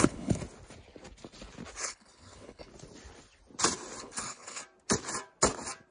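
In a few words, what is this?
snow shovel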